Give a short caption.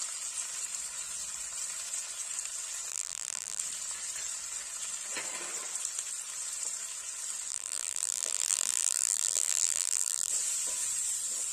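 Green mango slices sizzling steadily in hot oil in a wok.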